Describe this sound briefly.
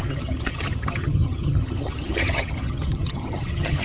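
Wind buffeting the microphone in low gusts, with a few sharp clicks.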